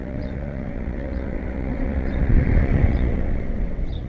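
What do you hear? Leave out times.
Bicycle ride recorded on a bike-mounted camera: wind buffeting the microphone and tyres rolling on asphalt in a steady low rumble.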